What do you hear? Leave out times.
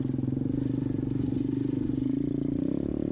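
KXD 612 Pro pit bike engine running under way, held at a steady high note that wavers slightly.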